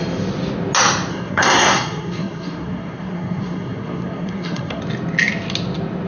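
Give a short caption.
Eggs being cracked and separated.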